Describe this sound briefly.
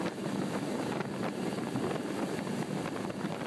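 Motorboat engine running steadily as the boat travels upriver, with wind buffeting the microphone.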